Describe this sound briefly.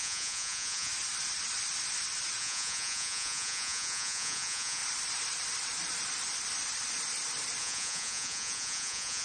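4 kW fiber laser cutting head cutting 12 mm stainless steel plate: a loud, steady hiss of assist gas blasting through the nozzle and the cut.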